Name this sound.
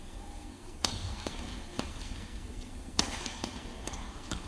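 badminton rally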